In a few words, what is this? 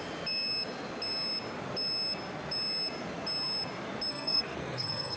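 reversing beeper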